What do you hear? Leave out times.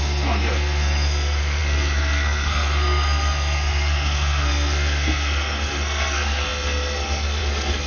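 Failing inverter compressor of a Daikin Rebel VRV package unit running with a loud, steady hum made of many tones, with a few brief pitch sweeps.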